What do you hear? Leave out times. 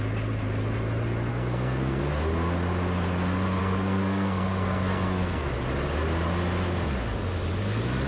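Polaris RZR S 800's twin-cylinder engine running hard while the side-by-side is driven, heard from the cab.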